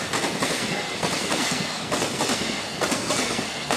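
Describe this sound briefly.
Container freight train running past at speed, its flatcar wheels clattering over the rail joints in a fast, regular rhythm.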